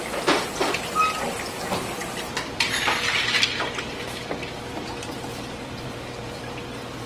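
Water pouring and splashing, with a few sharp clinks and knocks of kitchen utensils and dishes. The splash is loudest about two and a half to three and a half seconds in, and the second half is quieter.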